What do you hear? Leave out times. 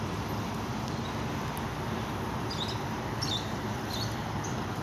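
Steady hum of road traffic.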